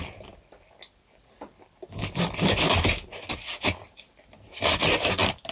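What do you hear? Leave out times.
Kitchen knife sawing through a farmer sausage and scraping on the dish beneath.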